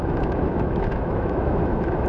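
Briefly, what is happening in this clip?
Wind rushing over the microphone of a bicycle-mounted camera with tyre noise on asphalt during a fast downhill ride.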